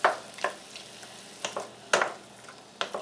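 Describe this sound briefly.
Mixed vegetables and stewed tomatoes sizzling in a frying pan as they are stirred with a wooden spoon, with a few sharp knocks of the spoon against the pan.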